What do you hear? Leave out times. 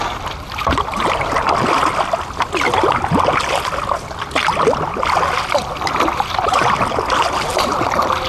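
Kayak paddle strokes in calm shallow water: irregular dips, splashes and drips.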